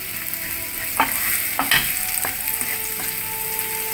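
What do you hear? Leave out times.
Chopped spring onion and garlic sizzling in olive oil in a hot pan, with a utensil clicking and scraping against the pan as they are stirred; the sizzle grows slowly louder.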